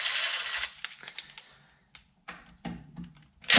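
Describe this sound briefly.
Cordless power driver with an Allen bit running in short bursts.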